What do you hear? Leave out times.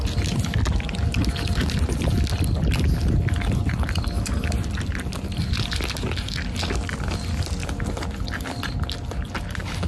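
Several cats eating from plates close by: rapid, irregular licking, chewing and lapping clicks of wet food and kibble, over a low rumble.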